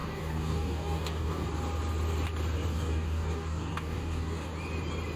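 Steady, loud low hum of a running fairground ride with a few sharp clicks and faint wavering high-pitched tones over it.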